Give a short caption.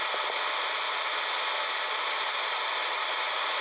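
Steady whirring hiss of a hobby spray booth's exhaust fan while a model car body is airbrushed.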